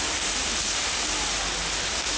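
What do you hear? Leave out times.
Steady outdoor ambience at a rural threshing floor: an even high hiss with a low rumble beneath, faint voices and a few small clicks.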